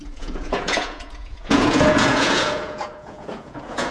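Thin scrap sheet metal and small metal junk clattering and scraping as it is shifted by hand. About two seconds in there is a loud scrape and rattle with a brief metallic ring, and there is another knock near the end.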